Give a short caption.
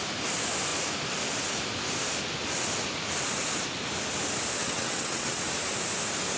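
Large waterfall pouring over rock ledges, heard close up: a loud, steady rush of falling water.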